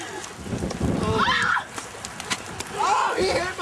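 Excited shouting voices of young people, with no clear words, during a scrambling outdoor game. A low rumble of noise comes up about half a second in, and a couple of sharp clicks sound near the middle.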